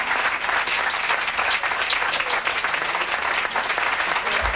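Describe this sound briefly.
Audience applauding.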